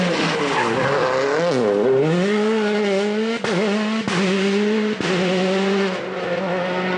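Hyundai i20 WRC rally car's turbocharged 1.6-litre four-cylinder engine under hard driving as it passes through a bend. The revs drop steeply about one and a half seconds in, then climb again in steps, with several sharp cracks from the exhaust around the gear changes, before the car pulls away.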